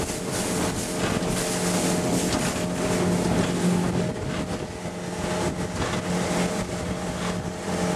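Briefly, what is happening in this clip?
Suzuki 70 hp outboard motor opened up to full throttle.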